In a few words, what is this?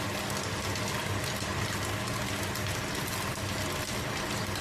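frying food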